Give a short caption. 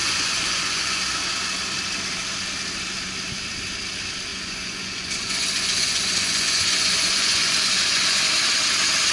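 Kubota ARN460 combine harvester's diesel engine and threshing machinery running steadily as it cuts and threshes lodged rice, a low engine hum under a wide hiss. The noise dips a little.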